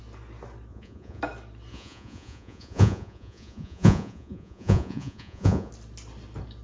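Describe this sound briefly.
Knocks and thumps on a wooden table as food and hands are set down on it.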